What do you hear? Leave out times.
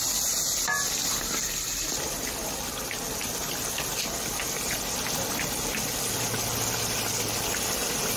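Potatoes and peas sizzling in oil in an aluminium pot, stirred with a wooden spatula, with a few sharp knocks of the spatula against the pot.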